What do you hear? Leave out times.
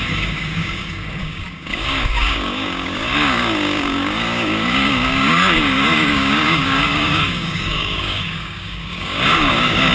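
Onboard sound of an off-road racing engine on a motocross track, revving up and down over and over as the throttle is opened and closed, with wind rushing over the microphone.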